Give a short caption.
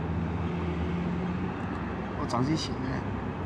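Steady city traffic noise.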